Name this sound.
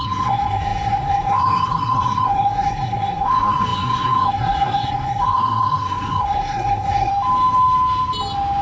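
siren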